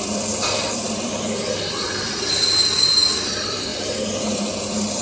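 Scheppach Tiger 3000 VS wet sharpener running, its water-cooled grindstone grinding a knife edge held in the knife jig: a steady scraping hiss over the motor's low hum, with a thin high squeal that swells about two and a half seconds in.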